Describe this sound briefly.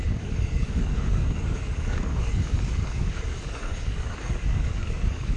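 Wind buffeting the camera microphone and mountain-bike tyres rumbling over a packed dirt trail during a fast descent, with occasional knocks from the bike over bumps.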